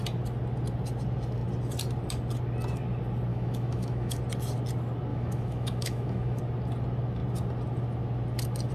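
Construction paper being folded and creased over the edge of a steel ruler: scattered small clicks and crackles, irregularly spaced, over a steady low hum.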